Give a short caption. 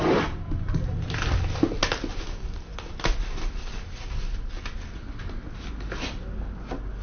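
Plastic shrink wrap being torn and crinkled off a sealed trading-card box, in a series of short rips and crackles with handling rubs in between.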